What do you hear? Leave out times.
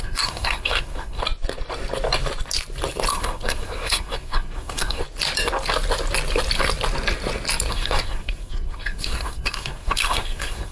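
Close-miked eating sounds: wet chewing and bites of grilled sausage, and slurping of wide sesame-sauce mianpi noodles, with a few louder slurps.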